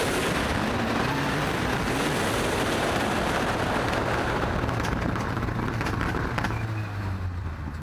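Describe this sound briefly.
Mitsubishi Lancer Evo X N4 rally car's turbocharged four-cylinder engine revving hard, its pitch rising and falling through the gears, over heavy tyre and gravel noise on a dirt track.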